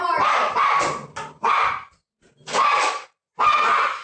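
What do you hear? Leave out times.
A boy's voice talking and exclaiming in bursts, too unclear to make out, with a few sharp smacks in between.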